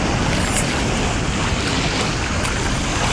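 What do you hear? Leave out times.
Wind buffeting the microphone in a steady low rumble over lapping sea water, with a few light splashes from a Dogue de Bordeaux paddling through shallow water.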